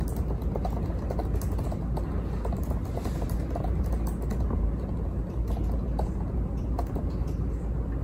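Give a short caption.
Typing on a laptop keyboard: a steady run of soft key clicks over a low room hum.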